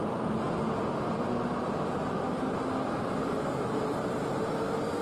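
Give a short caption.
E6 series Komachi shinkansen pulling out of the platform: a steady rush of wheel and running noise, with the traction motors' whine rising slowly in pitch as it gathers speed.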